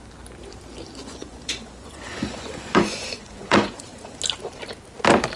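A person chewing barbecue riblets close to the microphone, with a few soft mouth noises and three sharp smacks, about three, nearly four, and just over five seconds in.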